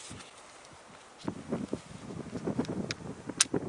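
Handling noise of a stainless Dan Wesson 715 .357 Magnum revolver being worked with gloved hands, with a few sharp metallic clicks. The loudest click comes about three and a half seconds in, after a quiet first second or so.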